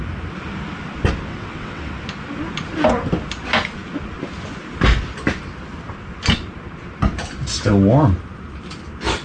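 Scattered sharp metal clinks and knocks, about six in all, from tools, parts and hanging hoist chain being handled during clutch work. A short hummed voice sound comes near the end.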